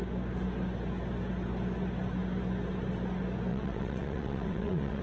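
Steady low hum and hiss of background noise, with one short falling low tone about four and a half seconds in.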